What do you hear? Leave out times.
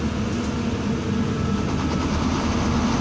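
Inside a city bus driving along a street: a steady engine hum with road and body rumble, and no sudden events.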